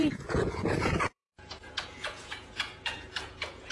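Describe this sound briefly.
A Bernese mountain dog gives a long whine that slides down in pitch, the loudest sound here.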